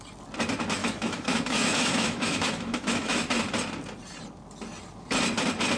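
A metal fork scraping and clattering in a steep-sided iron omelette pan while the pan is shaken over a gas burner, drawing in the edges of a setting omelette. The clatter starts about half a second in, eases briefly near the end, then starts up again.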